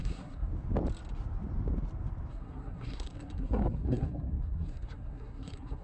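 Socket ratchet wrench clicking in several short bursts as it turns a bolt on the rear suspension of a Mazda Miata, over a constant low wind rumble on the microphone.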